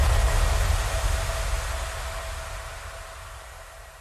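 The closing tail of a dubstep track: a low rumble and a hissing noise wash left after the last hit, fading steadily away.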